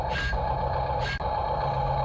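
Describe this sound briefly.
Huina RC dump truck tipping its bed.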